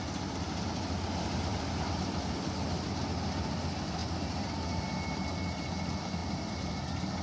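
Malkit 997 combine harvester running steadily under load as it cuts and threshes a standing grain crop: a constant low engine drone over the rushing noise of the machine. A faint thin whine joins about four and a half seconds in.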